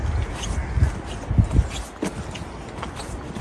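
Footsteps on a wet, stony track: a few irregular soft steps over a steady low rumble.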